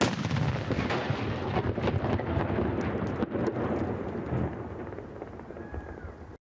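A sudden loud bang, then several seconds of dense crackling rumble that slowly fades before cutting off abruptly.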